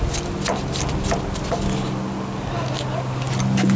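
A few light metallic clicks and ticks from a screwdriver working a small screw on a handlebar switch clamp. A steady low hum runs underneath and swells slightly near the end.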